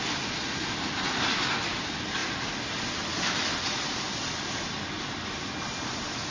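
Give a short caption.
Sidel SBO 10 rotary stretch blow moulding machine running: a steady machine noise under a constant hiss of compressed air.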